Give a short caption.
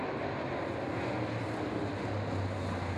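Dirt late model race cars' engines running hard around a dirt oval, a steady dense drone of several cars at once.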